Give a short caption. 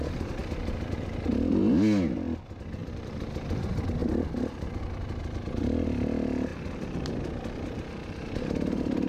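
KTM 300 XC-W two-stroke single-cylinder enduro engine under way on the trail, revving up and falling back again and again as the throttle is worked, its pitch climbing in sharp surges several times.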